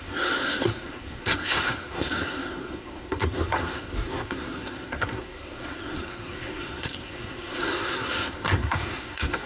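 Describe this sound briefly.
Plastic push-fit water-line connectors being handled by hand.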